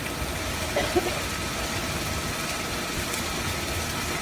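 Steady low rumble of outdoor background noise, with a brief short sound about a second in.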